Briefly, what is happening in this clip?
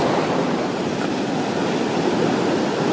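Rough Black Sea surf breaking at the shoreline and washing up the beach as foam.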